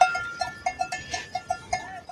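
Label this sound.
cow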